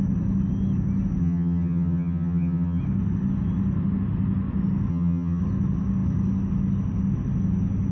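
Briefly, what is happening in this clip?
Towboat diesel engines pushing a string of barges, a steady low drone that carries across the river without letup.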